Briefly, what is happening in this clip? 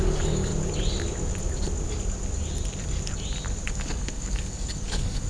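A cat eating close up: soft, irregular clicks and smacks of chewing and licking at its food.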